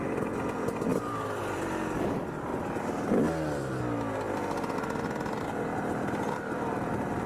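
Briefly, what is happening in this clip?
Yamaha YZ250 two-stroke dirt bike engine, heard from the rider's helmet, revving up and dropping back again and again as it rides through the gears.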